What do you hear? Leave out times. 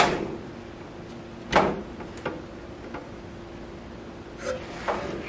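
A wooden board being handled and slid along a miter saw's fence: a few sharp knocks and short scrapes, spread out with quiet stretches between them.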